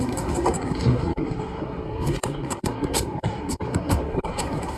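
Small, sharp metallic clicks and ticks, irregular and about a dozen in all, from a precision screwdriver working the tiny screws and metal brackets inside an opened iPhone 13 Pro Max. The loudest clicks come about two and a half, three and four seconds in, over a steady low background hum.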